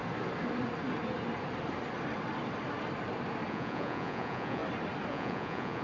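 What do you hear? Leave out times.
Steady city-street ambience: traffic noise from the vehicles in the street, mixed with the indistinct voices of people walking by.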